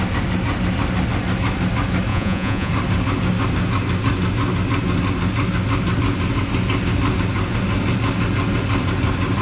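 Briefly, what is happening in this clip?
A Chevrolet pickup truck's engine idling steadily.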